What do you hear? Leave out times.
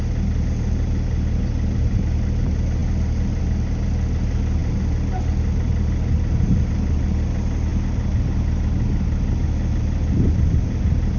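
An engine idling steadily, a low even hum.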